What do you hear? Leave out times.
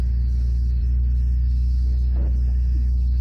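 Spray foam equipment running: a loud, steady low drone.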